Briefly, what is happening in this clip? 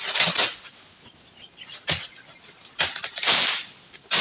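Irregular sharp chopping strokes and leafy rustles as a dodos, a chisel blade on a pole, is driven into oil palm frond bases and the cut fronds fall and drag through the leaves.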